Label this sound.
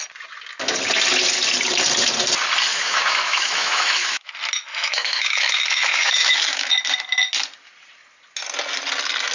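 clam shells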